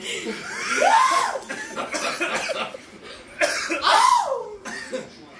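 People coughing and making strained, wavering vocal sounds as their mouths burn from a super-hot pepper-seasoned nut, in two main bouts about half a second in and about three and a half seconds in.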